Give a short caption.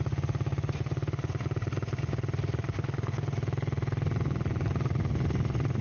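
Motorcycle engine running steadily under way.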